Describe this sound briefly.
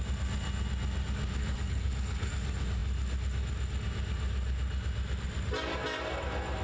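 Loaded coal cars rolling past, with the deep, steady drone of Norfolk Southern diesel pusher locomotives working under load at the rear of the train.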